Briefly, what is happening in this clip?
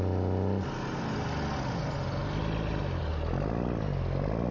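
Heavy diesel farm machinery running during corn silage chopping. A steady engine drone.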